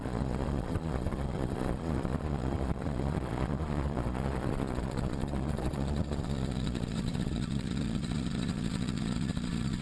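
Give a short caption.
Quicksilver Sport 2S ultralight's engine and pusher propeller running steadily at low power on the ground.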